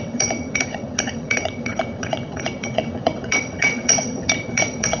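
Metal spoon clinking against the sides of a small glass bowl while stirring thick liquid soap with a little water: quick, repeated clinks, about three a second, each with a short glassy ring.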